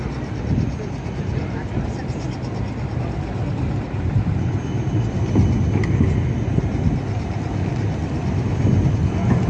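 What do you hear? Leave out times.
Electric city tram passing close by.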